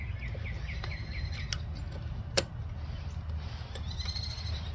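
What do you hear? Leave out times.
Birds chirping outdoors.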